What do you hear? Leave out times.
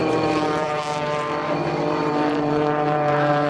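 Propeller aircraft engine running, a steady buzzing hum made of several tones whose pitch shifts slightly.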